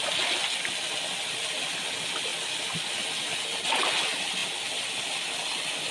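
Steady rush of churning water in a fish pond, with Nile tilapia splashing at the surface and a louder flurry of splashes about three and a half seconds in.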